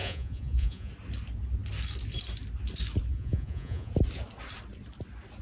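Small dog's collar tags jingling in short, scattered bursts as the dog rolls and wriggles on a carpet, with a sharp knock about four seconds in.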